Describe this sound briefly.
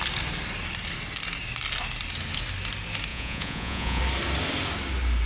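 Aerosol can of black spray paint hissing steadily as it is sprayed, with a low rumble underneath.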